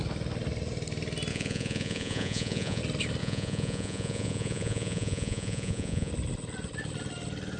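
Hand tractor engine running steadily while plowing a flooded rice paddy. Its level dips slightly about six and a half seconds in.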